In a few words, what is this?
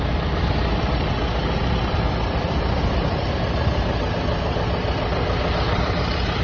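tractor engine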